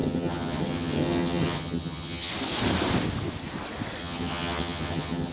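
Strong wind blowing over the microphone, a steady rushing noise that swells in gusts, over choppy lake water breaking in small waves.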